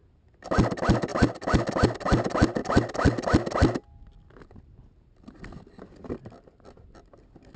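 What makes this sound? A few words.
airsoft gun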